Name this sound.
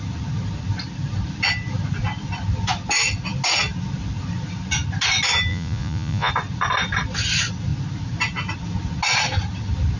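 dishes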